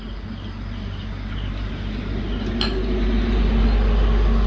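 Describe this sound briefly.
Chopsticks and spoons clinking against ceramic bowls in scattered taps, over steady chirping of insects.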